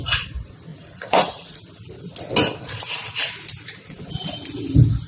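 Metal spatula scraping and tapping on an iron tawa as shallow-fried pakoras are turned one by one. It comes as a string of separate short scrapes and clicks, with a duller knock near the end.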